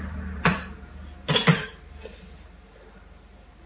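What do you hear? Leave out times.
Coughing while chewing a Dragon's Breath chilli: the heat catches the throat.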